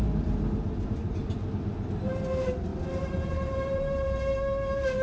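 Low, steady engine rumble of a Hino Blue Ribbon KC-HU2PMCE diesel city bus. About two seconds in, a steady high, horn-like tone with overtones joins it and holds.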